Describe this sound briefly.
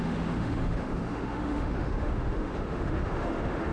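Riding an e-bike: wind rumble on the microphone and the electric motor's whine.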